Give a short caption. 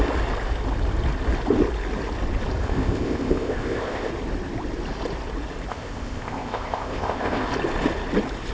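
Wind rumbling on the microphone over the wash of sea waves against the sea wall, steady throughout.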